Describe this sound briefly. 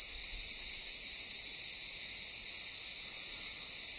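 A dense chorus of cicadas makes a steady, unbroken high-pitched buzz.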